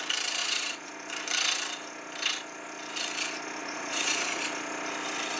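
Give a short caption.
A skew chisel cuts a freshly cut green apple branch spinning on a wood lathe, with the lathe's steady hum underneath.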